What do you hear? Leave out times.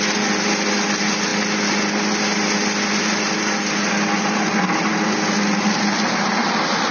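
John Deere 5075 tractor's diesel engine running steadily under load, pulling a Happy Seeder through rice stubble, with the seeder's spinning straw-chopping rotor adding a whirring rush.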